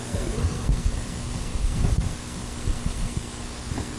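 Low thumps and rumble of a camcorder being handled as it is swung around, the loudest about a second in and just after two seconds, over a steady low hum.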